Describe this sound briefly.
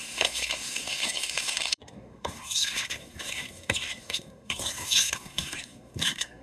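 Pot roast simmering in its juices in an enamel roasting pan.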